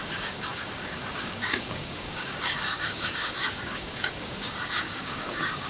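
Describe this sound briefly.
Pen writing on paper: faint, short scratching strokes as words are written out by hand, with a few small ticks.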